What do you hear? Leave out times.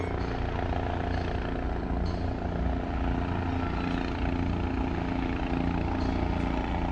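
Bell 407 helicopter approaching to land: a steady drone from its turbine and rotor.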